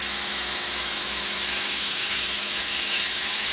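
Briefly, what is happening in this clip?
Grizzly 2x42 belt grinder grinding a high-carbon steel drift, the steel pressed onto the running belt.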